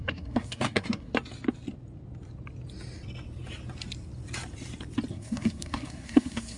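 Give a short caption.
Scattered small clicks and knocks at an uneven pace over a steady low hum.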